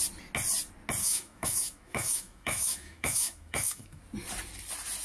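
Sanding block wrapped in 400-grit wet-and-dry paper stroked back and forth across the steel bevel of a Hultafors HY20 axe head, about two scratchy strokes a second, stopping about three and a half seconds in. The sanding is polishing out the rough file marks left from reprofiling the edge.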